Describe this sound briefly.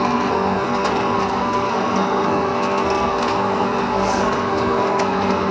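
Small sawdust pellet mill running steadily under load, pressing sawdust into fuel pellets: an even mechanical hum with one strong drone, and a few faint ticks scattered through.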